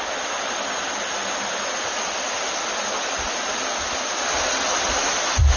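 Steady high-pitched chorus of insects in foliage, with one low thump near the end.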